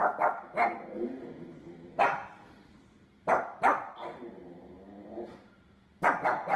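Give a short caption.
Pug puppy barking in short bursts.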